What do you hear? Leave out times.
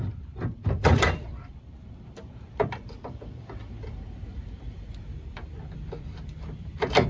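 Scattered metallic clicks and knocks of hand tools working on the car's rusty steel front structure.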